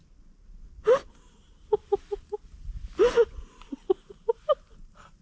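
People laughing in short, breathy bursts, with a quick run of 'ha-ha-ha' syllables about one and a half seconds in.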